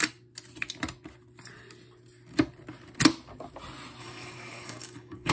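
Scattered sharp plastic clicks and knocks from a First Alert SC9120B smoke and carbon monoxide alarm being handled while its stuck battery pull tab is tugged at, with a few louder knocks in the second half over a faint steady hum.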